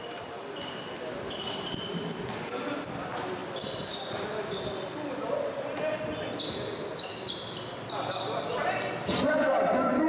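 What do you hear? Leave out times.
Sounds of an amateur basketball game in a large gym: a basketball bouncing on the court, with players and spectators shouting and talking throughout, echoing in the hall.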